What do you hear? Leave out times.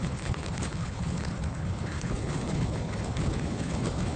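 Steady rain beating on a DIY kei-truck camper, a dense patter of drops over a constant hiss, with strong wind.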